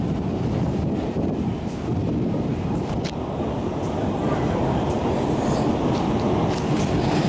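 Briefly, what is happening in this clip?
Metro station ambience: a steady, loud low rumble.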